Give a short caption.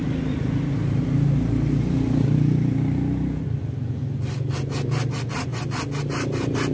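Small hand saw cutting through a bougainvillea rootstock stem.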